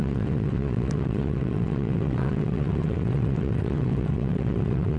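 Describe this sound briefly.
A boat engine running in a steady low rumble, with no distinct events.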